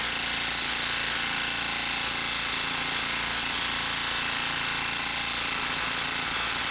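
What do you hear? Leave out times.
Milwaukee M12 brushed 12-volt impact driver hammering without a break as it drives a 4.5-inch lag screw into a log through a socket adapter. The rapid impacting stays steady and under heavy load.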